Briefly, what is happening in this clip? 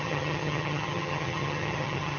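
Blender running steadily, blending cooked pumpkin and okra with water into a smooth purée.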